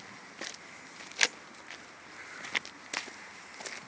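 Footsteps on a gravel path: a handful of separate, unevenly spaced steps, the sharpest about one and a half seconds in.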